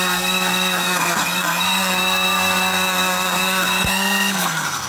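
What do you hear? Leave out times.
Kobalt 80V cordless trimmer with a Badgerhead metal-reinforced blade head. Its electric motor spins up to a steady high whine, with sharp knocks and a slight dip in pitch as the blades strike weed stems and brush.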